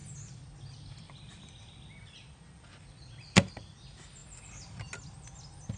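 Wooden and plastic parts of a small electric spinning wheel being handled and fitted together: one sharp click about three seconds in, then a few softer knocks. Faint high chirping of birds in the background.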